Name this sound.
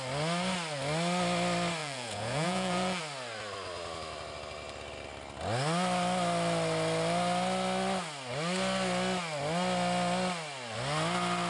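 chainsaw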